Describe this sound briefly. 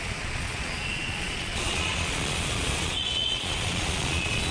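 Heavy rain and road traffic on a wet road: a steady rush of rain and tyres over a low rumble of engines, with short high-pitched tones here and there.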